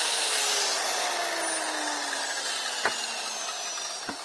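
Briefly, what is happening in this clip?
Electric power saw cutting firewood.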